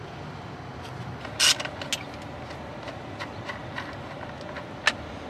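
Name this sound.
wrench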